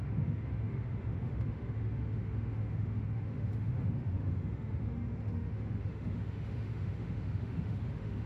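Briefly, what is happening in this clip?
Steady driving noise inside a moving car's cabin.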